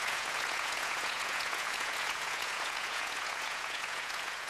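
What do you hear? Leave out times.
Large theatre audience applauding.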